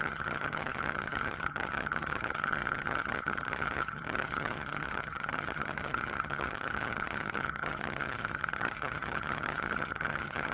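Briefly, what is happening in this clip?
E-bike riding steadily: continuous rolling and wind noise, with a constant high whine.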